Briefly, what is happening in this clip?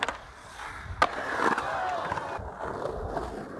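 Skateboard wheels rolling and carving through concrete bowls and transitions, broken by frequent sharp clacks of the board on coping and on landings.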